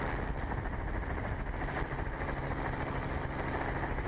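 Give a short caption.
Helicopter in steady flight, heard from inside its open-door cabin: a constant, even drone of engine and rotor mixed with rushing wind.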